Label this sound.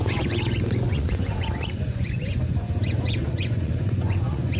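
gosling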